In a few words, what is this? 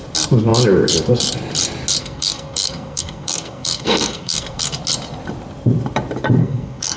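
ratchet wrench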